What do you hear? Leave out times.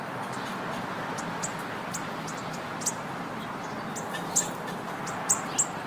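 A paintbrush working acrylic paint onto thin waxed deli paper: faint, irregular crisp ticks and crackles from the brush and the paper, over a steady low room hiss.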